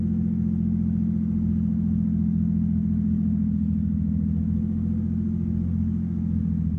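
Water-jet patrol boat's engine running with a loud, steady low drone, heard from inside the helm cabin; it eases off slightly near the end.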